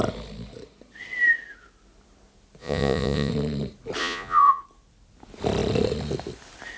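A sleeping man snoring in a comic, exaggerated way. Each cycle is a rasping snore followed by a short whistle that slides down in pitch, three times in an even rhythm.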